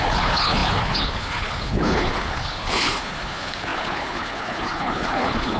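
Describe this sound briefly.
Wind rushing over a bike-mounted camera's microphone, with tyre and road noise, as a road bike rolls along a tarmac road. A car goes by on the road.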